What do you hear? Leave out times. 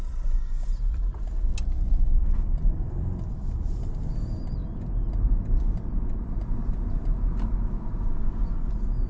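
Cabin sound of a BMW 220i (G42) driving at low speed: a steady low rumble from its B48 2.0-litre turbocharged four-cylinder and the tyres on the road.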